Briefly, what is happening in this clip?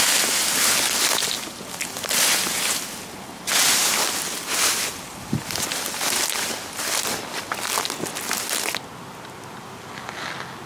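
A survival baton's blade, fitted to three joined sections, swung repeatedly to cut down nettles and grass.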